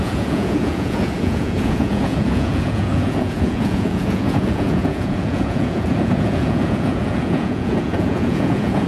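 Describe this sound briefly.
Norfolk Southern train rolling by with a steady rumble and clatter of wheels on the rails.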